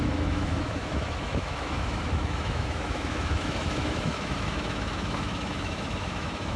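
Golf cart driving along a resort path: steady low rumble of the moving cart, its motor and tyres running at an even speed.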